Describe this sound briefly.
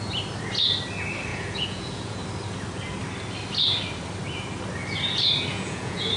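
Small garden birds chirping faintly in short high notes and brief phrases.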